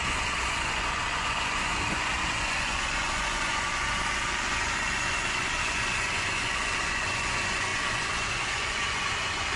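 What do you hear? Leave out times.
Hyundai Porter II truck's engine idling steadily, heard close up in the open engine bay.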